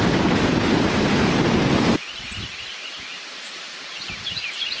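Heavy wind buffeting the microphone, which cuts off abruptly about two seconds in. Then quiet outdoor ambience with a few faint high bird chirps and a couple of soft low thumps.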